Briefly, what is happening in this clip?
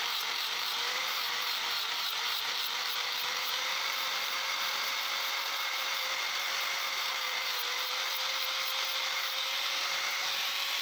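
Angle grinder with a sanding disc running steadily while grinding and smoothing a cast aluminium dagger, a continuous whine that wavers a little in pitch over a hissing grind.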